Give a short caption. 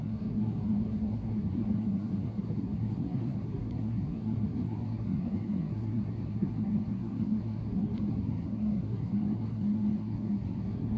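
Steady drone of a jet airliner's engines heard inside the passenger cabin as the plane taxis, a low, even hum.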